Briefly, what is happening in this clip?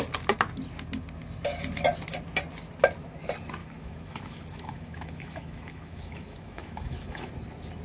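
A dog eating dry kibble from a bowl.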